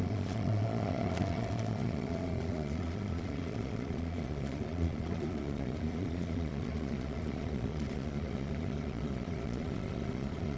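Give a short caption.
Cabin sound of a 2007 MCI D4500CL coach with a Caterpillar C13 diesel: the engine runs steadily.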